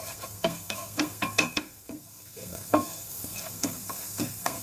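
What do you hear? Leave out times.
Butter sizzling as it melts in hot oil in a non-stick wok, with a steady hiss.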